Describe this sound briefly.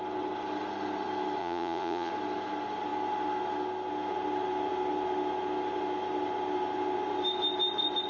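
A CNC milling machine's spindle running a boring head as it bores out a toothed pulley, a steady hum of several fixed tones.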